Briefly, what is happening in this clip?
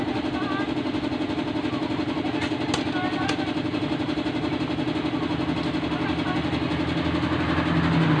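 Road vehicles passing, over a steady hum.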